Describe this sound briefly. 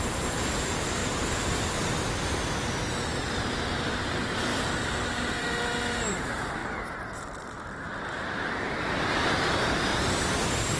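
Radio-controlled model aeroplane in flight, heard from a camera mounted on it: a steady rush of air and motor noise with a high whine that falls and rises in pitch.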